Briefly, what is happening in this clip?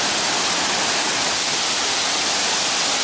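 Waterfall's thin curtain of water splashing into its plunge pool: a steady, even rush of falling water.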